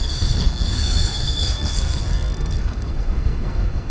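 Wind buffeting the microphone with a steady low rumble, the loudest sound throughout. Over it, a spinning reel's drag gives a thin steady whine as a hooked fish takes line against the loosened drag, stopping about three seconds in.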